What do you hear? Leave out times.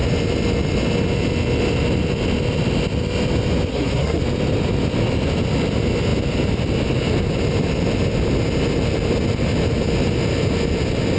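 Motorcycle cruising at steady highway speed: wind rushing over the microphone with a steady engine drone held underneath, no gear changes or revving.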